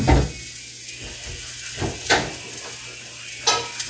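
Kitchen utensils being handled: a few scattered sharp clicks and clinks, the loudest a little after two seconds in. The background between them is quiet.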